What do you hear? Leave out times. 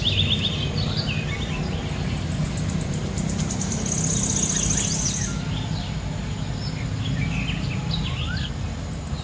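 Birds singing: several runs of quick high chirps, each run falling in pitch. Under them runs a steady low rumble of outdoor background noise.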